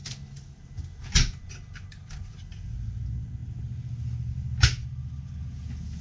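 Gas/electric RV refrigerator doors being handled: a few light clicks and two sharp knocks, one about one and a half seconds in and one about four and a half seconds in, as the fridge and freezer doors are opened and shut.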